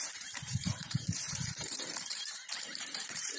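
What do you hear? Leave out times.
Hand pruning shears snipping custard apple branches.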